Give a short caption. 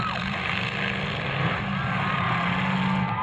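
Demolition derby cars' engines running at high revs.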